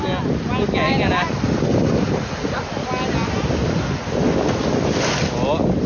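Wind buffeting the microphone over surf washing onto a sandy, rocky shore, with a brief surge of wash near the end.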